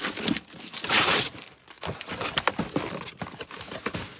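Cardboard shoeboxes and paper packing being handled: scattered knocks and paper crinkling, with one loud burst of rustling about a second in.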